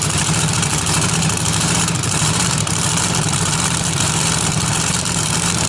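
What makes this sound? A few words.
truck engine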